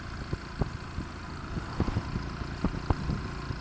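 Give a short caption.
Motorcycle engine running steadily while riding, heard from the rider's seat with wind and road rumble crackling on the microphone.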